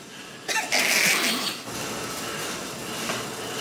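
A person's sudden, loud, breathy burst of the voice about a second in, lasting about a second.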